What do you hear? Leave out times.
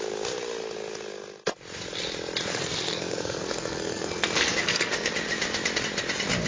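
Two-stroke chainsaw running and cutting into a wooden log, its engine revved up and down several times.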